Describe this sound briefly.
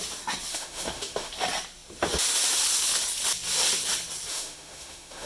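Plastic bags and cardboard packaging crinkling and rustling as a camera body and lens are unpacked.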